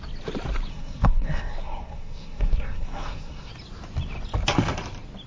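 Hooked largemouth bass splashing at the water's surface beside the boat as it is landed by hand, with a short, louder splash about four and a half seconds in.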